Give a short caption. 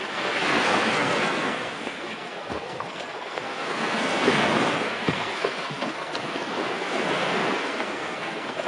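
Small sea waves washing onto a fine-pebble beach.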